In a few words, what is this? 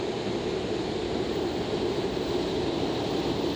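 electric locomotive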